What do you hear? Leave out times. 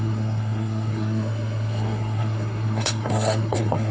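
A steady low hum underneath.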